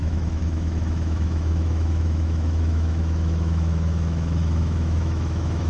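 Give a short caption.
Single-engine light aircraft's piston engine running at low power as heard from inside the cabin during the rollout after landing.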